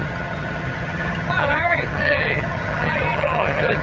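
A steady low engine rumble, with people's voices over it from about one and a half seconds in.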